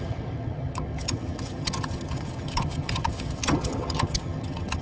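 Irregular small metallic clicks and clinks, several a second, as a circular multi-pin electrical connector is handled and pushed into its panel socket, over a low steady hum.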